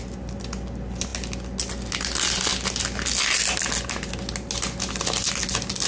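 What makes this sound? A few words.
booster pack wrapper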